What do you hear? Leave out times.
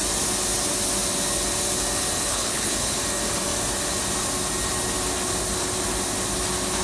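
PE extrusion coating machine for paper-cup board running: a steady mechanical rush with a low hum and a few faint steady whining tones, unchanging throughout.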